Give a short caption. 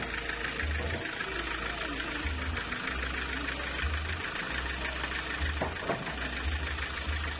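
Sawmill's engine running steadily.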